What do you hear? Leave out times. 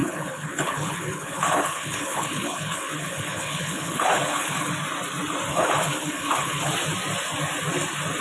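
Chicken legs frying dry in masala in a metal kadhai, sizzling steadily while a steel ladle stirs and scrapes through them. Several sharp clinks of the ladle on the pan.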